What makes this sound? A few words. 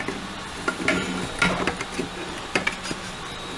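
gun parts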